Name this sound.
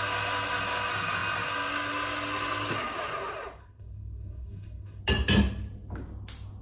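vegetable slicer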